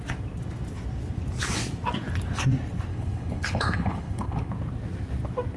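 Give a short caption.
Puppy playing with a rubber chicken toy on a tile floor: scattered light taps and knocks of claws and the toy on the tiles.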